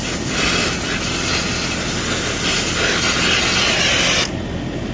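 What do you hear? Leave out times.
Oxy-acetylene torch flame hissing steadily while it heats a copper suction-line joint for brazing, over a steady low hum.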